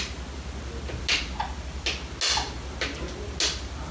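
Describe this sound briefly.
Sharp, irregular plastic clicks, about ten of them at uneven gaps, from a small handheld plastic toy being worked by hand.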